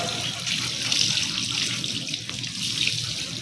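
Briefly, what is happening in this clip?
Garden hose water running over a wet dog's head and splashing onto a concrete floor, a steady rushing splash.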